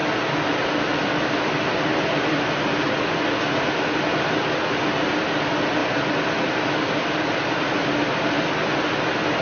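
Steady background hum and hiss of room noise that does not change, with a faint steady low tone underneath.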